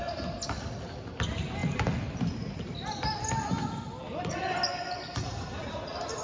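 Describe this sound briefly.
A basketball being dribbled, bouncing repeatedly on a hardwood gym floor, with voices calling out across the gym.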